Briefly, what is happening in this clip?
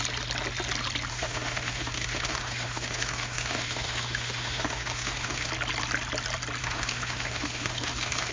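Water trickling steadily into a garden pond.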